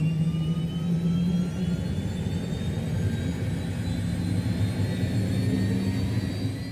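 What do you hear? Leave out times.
Helicopter turbine engine spooling up.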